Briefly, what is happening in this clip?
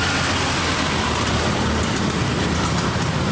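Steady noise of motorbike and scooter traffic passing close by on a busy street.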